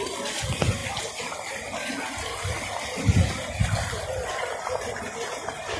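Strong gusty wind: a steady rushing hiss, with low rumbling buffets on the phone's microphone a few times as gusts hit.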